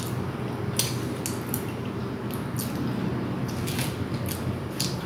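Close-up eating sounds: a metal spoon cutting into cheesecake on a paper plate, then wet chewing with sharp mouth clicks at irregular intervals, over a low steady hum.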